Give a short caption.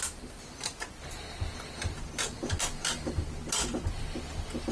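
Metal clicks and clinks from the cylinder head of a Honda CB750 engine being handled and worked loose by hand.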